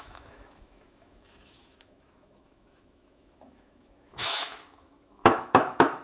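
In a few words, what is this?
steam wand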